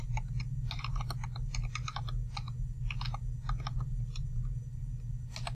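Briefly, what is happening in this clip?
Computer keyboard keys tapped in quick irregular runs, typing numbers into a calculator, over a steady low hum.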